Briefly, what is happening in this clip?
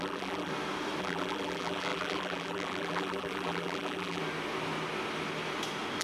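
Steady noise from an automatic LNG tank body assembly machine in its factory hall.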